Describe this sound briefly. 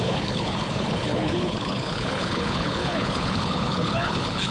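A crowd of two-stroke mopeds idling and blipping together in a steady, dense drone.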